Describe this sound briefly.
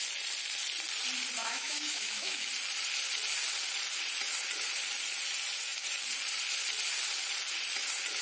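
Chopped onions sizzling steadily in hot oil in a kadai, freshly added to fry.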